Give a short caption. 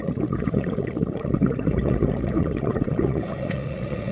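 Steady low rumbling water noise heard by a camera underwater.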